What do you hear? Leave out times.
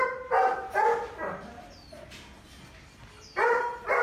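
Large black dog barking.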